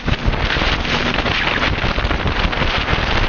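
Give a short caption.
Wind buffeting the microphone aboard a moving fishing boat: a loud, steady rushing, with the boat's engine humming low beneath it.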